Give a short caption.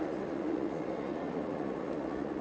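MTR Island Line M-Train (Metro-Cammell electric multiple unit) running in the tunnel beyond the platform screen doors.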